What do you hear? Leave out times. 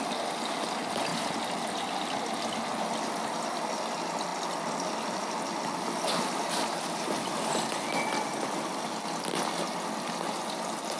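Aquarium filter returning water into the tank: a steady trickle of falling water, with occasional light clicks.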